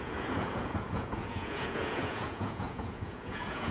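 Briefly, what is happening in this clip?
Loaded coal train's hopper wagons rolling past close by: a steady heavy rumble with the clickety-clack of wheels over rail joints.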